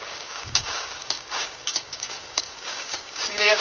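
Small pick-hammer striking and picking at a dry dirt bank, a run of irregular sharp knocks as loose earth is chipped away.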